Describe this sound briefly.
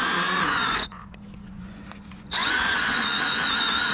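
Two-stroke chainsaw running at full throttle, cutting.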